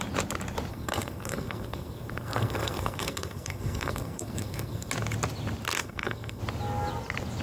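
Plastic soft-bait bag crinkling and crackling in the hands as it is worked open, with a sharper crackle about five and a half seconds in.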